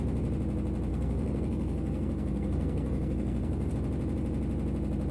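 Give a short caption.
Consul 16 kg top-load washing machine on its spin cycle, the loaded basket spinning at speed: a loud, steady low drone.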